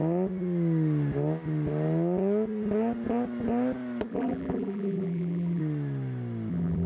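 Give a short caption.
Mazda RX-8's 1.3-litre twin-rotor Wankel engine, heard at the tailpipe through an aftermarket exhaust system.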